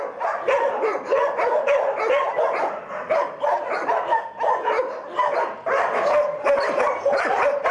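Dogs barking and yipping, overlapping barks following one another with hardly a pause.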